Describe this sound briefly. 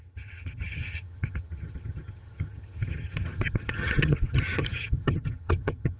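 A small sailing catamaran under way in light air: irregular sharp knocks and taps, with bursts of swishing water hiss over a low wind rumble on the microphone.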